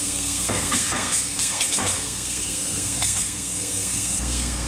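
Closed-cell spray foam gun hissing in short bursts as foam is sprayed into wall stud cavities, over a steady low hum.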